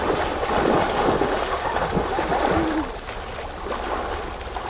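Water splashing as a dog swims and lunges through shallow lake water, fading after about three seconds.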